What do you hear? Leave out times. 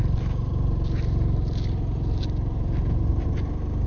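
Motorcycle climbing a hill road, its engine pulling under load beneath a steady low rumble of wind and road noise on the rider's microphone.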